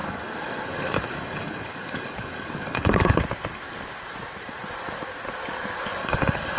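Electric dirt bike rattling and knocking over bumps on a dirt track: a quick cluster of sharp knocks about three seconds in, with a few lighter single clunks around a second in and near the end, over a low steady hiss.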